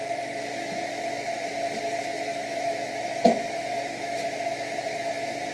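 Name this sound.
drill press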